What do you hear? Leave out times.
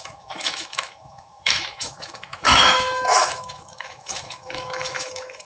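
Stainless-steel pot and lid clanking as the pot is covered.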